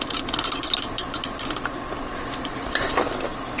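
A quick run of small, sharp clicks and crackles from paper strips and tools being handled on a craft table. A few more clicks come about three seconds in.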